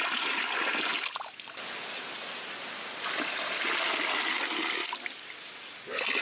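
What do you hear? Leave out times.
Water pouring from a bamboo spout and splashing into a shallow pond.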